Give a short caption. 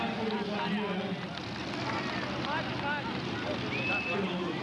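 Diesel pulling tractor at full throttle under heavy load, pulling a weight sled down the track, with a loud, steady engine note.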